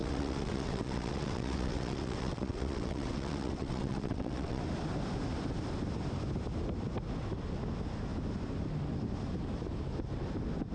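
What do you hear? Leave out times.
Heavy wind buffeting on the microphone of a hood-mounted camera on a moving car, with the Dodge Challenger R/T's 5.7 HEMI V8 running faintly beneath it, its pitch shifting a little now and then.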